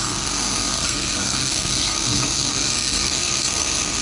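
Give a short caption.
Philips Series 1000 electric shaver buzzing steadily and faintly while shaving chin stubble.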